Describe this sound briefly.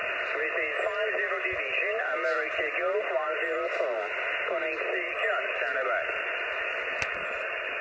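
Single-sideband voice traffic on the 11-metre band at 27.540 MHz, received on an Icom IC-706MKIIG transceiver and played through its speaker: narrow, tinny speech over a steady hiss of static.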